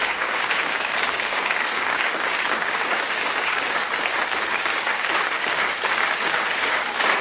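Large theatre audience applauding, a dense and steady clapping that neither rises nor fades.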